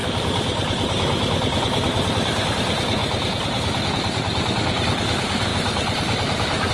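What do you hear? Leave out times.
Mobile soya bean thresher driven by a small single-cylinder diesel engine, running steadily while soya bean plants are fed through it. The engine and threshing drum together make a loud, unbroken mechanical noise.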